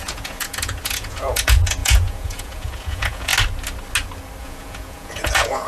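Clear plastic bait bag crinkling and crackling as a soft plastic craw bait is worked out of it by hand, in a few sharp crackles with the loudest near the end.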